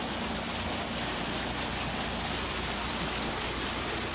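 Steady rush of churning, splashing water in a concrete holding pond crowded with chinook salmon.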